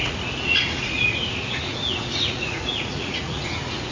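Songbirds chirping and singing: a string of short high notes and quick downward slurs, over faint steady background noise.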